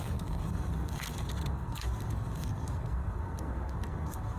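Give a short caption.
Dry twigs and leaves crackling as cut oak branches on a brush pile are handled and stepped among.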